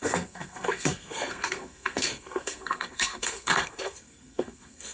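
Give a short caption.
Irregular light clicks and taps of hands handling things on a wooden table: a pair of scissors being put down and the plug of a USB power cable being connected.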